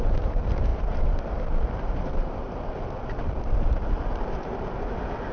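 Steady wind rumble on a helmet-mounted camera's microphone as a bicycle rides along a road, with traffic noise underneath.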